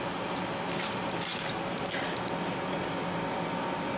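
Exhaust fan running steadily beside a BGA rework station, with a few short rustles and clicks of handling, the loudest about one and a half seconds in.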